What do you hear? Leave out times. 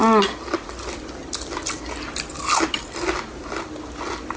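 Crunchy bites and chewing of Popeyes fried chicken's crispy breading: scattered crackles and crunches.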